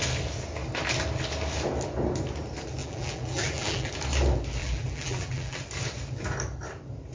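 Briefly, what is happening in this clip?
A stack of paper slips being handled and sorted by hand.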